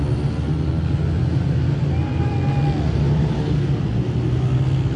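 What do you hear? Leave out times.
Several Yamaha YZ125 two-stroke dirt bikes lapping a dirt oval together. Their engines run continuously and overlap, with the sound swelling and easing slightly as riders pass.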